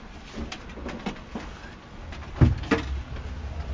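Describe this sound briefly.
A series of knocks and clicks over a low rumble.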